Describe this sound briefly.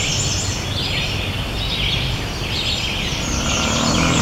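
Dawn chorus of forest songbirds: many overlapping high chirps and trills.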